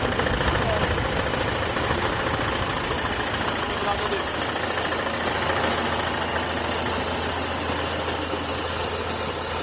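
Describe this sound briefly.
A vehicle engine idling with a steady low hum, and a constant high-pitched whine over it.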